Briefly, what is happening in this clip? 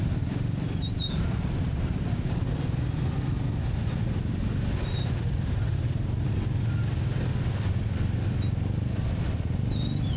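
Motorcycle and car engines running in slow, jammed traffic: a steady low engine drone, with a couple of brief rises in pitch as engines are revved.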